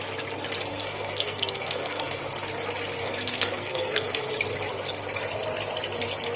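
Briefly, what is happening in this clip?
Water splashing and trickling into a tarpaulin fish pond, steady, with a low hum underneath.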